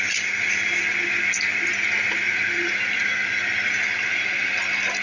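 Handfuls of soaked rice dropped by hand into a pot of boiled water, giving a few soft splashes and wet clicks over a steady high-pitched hiss.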